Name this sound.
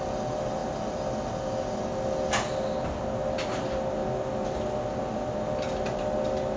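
factory machinery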